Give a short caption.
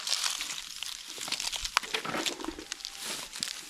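Dry fallen oak leaves crunching and crackling underfoot on rocky ground: irregular footsteps with scattered sharp clicks.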